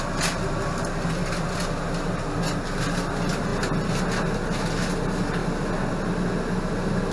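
Steady low machine hum, with a few faint clicks and knocks.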